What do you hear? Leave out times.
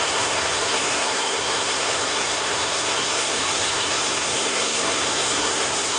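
Corded circular saw starting up and cutting steadily through 3/4-inch plywood, its motor holding one even pitch through the cut.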